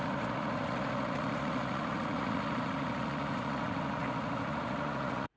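Mercedes-Benz fire engine's diesel engine idling steadily, then cutting off suddenly near the end.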